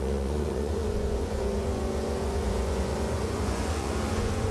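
540 cubic inch big-block V8 with a hydraulic camshaft running under load on an engine dynamometer during a power run, at around 3,400 rpm. The sound is steady and loud.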